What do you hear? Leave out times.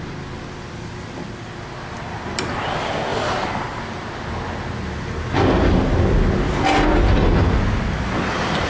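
Handling noises at a stopped metal lathe as a micrometer is taken off and set back on a turned steel bar: light rubbing and shuffling.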